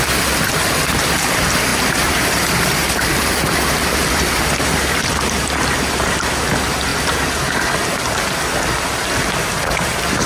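Light rain falling: a steady hiss with scattered ticks of drops.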